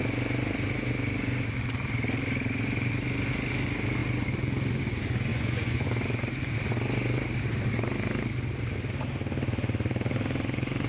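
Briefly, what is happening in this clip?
ATV engine running steadily under way.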